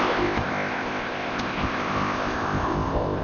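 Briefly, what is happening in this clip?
Street traffic heard from a distance.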